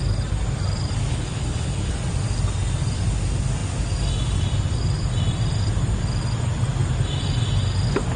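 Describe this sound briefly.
Forest insects chirping.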